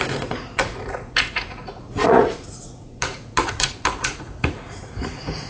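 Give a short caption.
Irregular small clicks and ticks of a screwdriver driving screws into a plastic string-trimmer handle housing and the plastic halves being handled.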